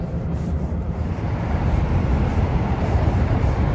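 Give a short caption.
Outdoor road-traffic noise: a steady low rumble.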